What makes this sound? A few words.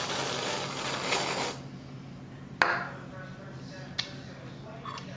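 whipped cream can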